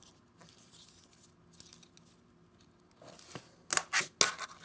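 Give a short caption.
A fingerboard with YTrucks metal trucks clacking on a tabletop: quick, sharp clicks and taps as the board is popped, flipped and landed.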